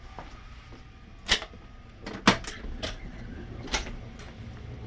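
Several sharp, irregular knocks and clicks from handling things inside the sleeper compartment, the loudest two about one and a half and two and a half seconds in, over the low rumble of the 285 series train.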